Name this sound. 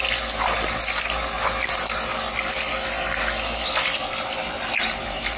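water splash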